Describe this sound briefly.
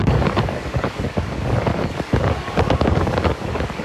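Wind rushing and buffeting over the microphone on a moving passenger train, mixed with the train's low running rumble.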